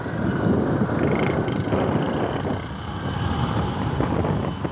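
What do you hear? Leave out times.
Traffic noise heard while riding along a road: engines of passing motorcycles and rickshaws under a steady rush of wind buffeting the microphone.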